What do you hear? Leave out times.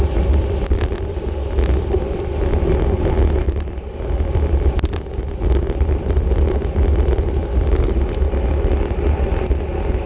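Steady wind buffeting on a microphone carried at racing speed in a bicycle criterium, deep and rushing.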